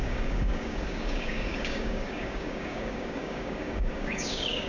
Alghero Sassari, Italy - Early Morning, Room 207
Recorded out the window of room 207 at the Hotel San Francesco.